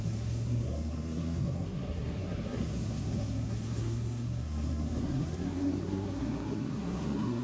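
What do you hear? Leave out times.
Small-block Chevy V8 of 377 cubic inches in a Scarab race car making a full-throttle dyno pull.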